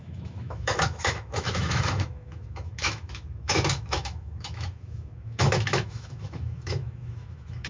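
Irregular sharp metallic knocks and clanks from hand work at a motorcycle tyre changer, with a short scraping noise about one and a half seconds in.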